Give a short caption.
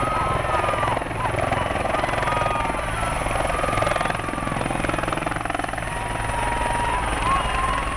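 Helicopter coming in to land and touching down, rotor and turbine engine running loud and steady, with a thin high turbine whine above.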